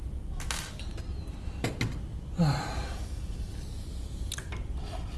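Scattered clicks and light knocks of plastic and metal 3D-printer parts being handled and fitted on a workbench, with a louder brief scraping sound about halfway through, over a steady low room hum.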